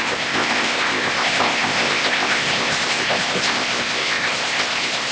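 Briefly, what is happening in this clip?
Hailstorm downpour of rain and hail pelting parked cars and pavement: a dense, steady hiss that gradually eases.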